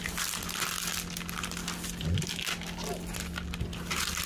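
Clear plastic protective film over a diamond painting canvas crinkling as hands press and smooth it flat to push out air bubbles, with irregular crackles throughout.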